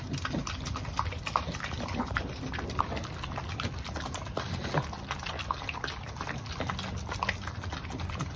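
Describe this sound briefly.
Two Staffordshire Bull Terriers licking and slurping raw food off rubber LickiMat lick mats: a steady, continuous run of wet licks and smacks.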